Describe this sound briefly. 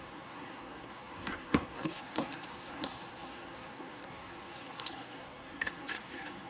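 Pliers working inside a small steel sleeve from a DeWalt DCH273 rotary hammer: a scatter of short, sharp metallic clicks and clinks.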